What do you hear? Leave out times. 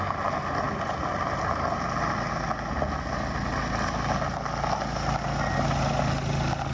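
Audi A6 saloon driving slowly up a gravel drive, its engine running steadily over the sound of its tyres on the gravel, growing a little louder as the car comes near.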